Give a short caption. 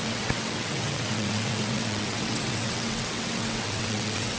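Steady hiss of wind through the bare hardwood trees.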